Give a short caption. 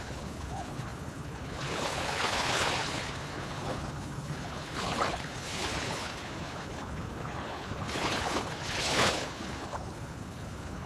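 Small waves lapping and washing up onto a sandy beach.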